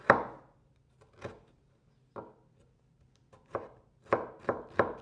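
Kitchen knife chopping a red chili pepper on a wooden cutting board: a few separate knocks at first, then quicker chopping at about three strokes a second over the last two seconds.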